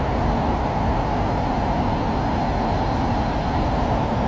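Steady rushing of a muddy flash flood pouring across flat desert ground, with no breaks or changes.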